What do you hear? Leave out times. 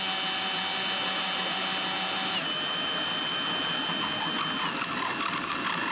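Cordless drill drilling a mounting hole through a bass boat windshield.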